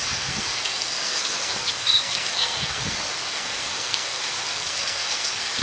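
Steady outdoor background hiss with faint birds chirping: a few quick high notes between about one and three seconds in, and again about five seconds in.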